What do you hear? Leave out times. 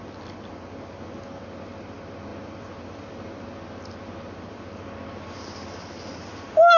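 A steady background hum.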